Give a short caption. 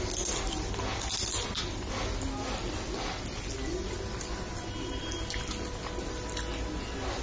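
Eating by hand: fingers mixing soft millet khichdi on a steel plate.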